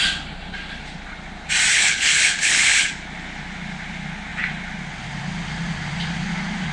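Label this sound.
spray gun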